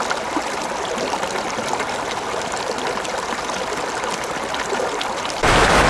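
Shallow mountain creek running over rocks, a faint, steady babble. Near the end a much louder rushing hiss cuts in suddenly.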